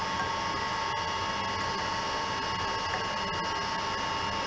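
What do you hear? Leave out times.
Metal lathe running with a carbide boring bar cutting the centre bore of an aluminium alloy wheel: a steady whine with several held tones.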